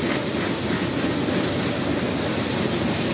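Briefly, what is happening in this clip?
A long mixed freight train's cars passing, steel wheels rolling steadily on the rails.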